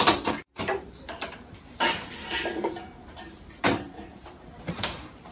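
Stainless steel pots and a plate lid clinking and knocking on a gas stove during cooking. A cluster of clinks comes near the start, then single knocks about one and a half, three and a half and four and a half seconds in.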